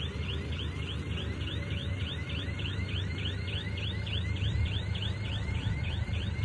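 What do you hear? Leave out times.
Heavy machine engine running steadily under a rapid, regular high-pitched chirping.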